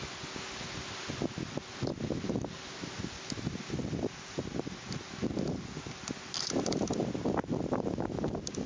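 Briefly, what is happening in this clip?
Wind buffeting a handheld camera's microphone in uneven gusts, with irregular low thumps of handling.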